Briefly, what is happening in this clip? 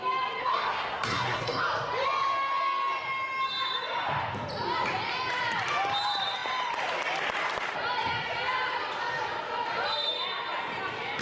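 Volleyball being played in a gymnasium: players and spectators calling and shouting, with several sharp slaps of the ball being struck, echoing in the hall.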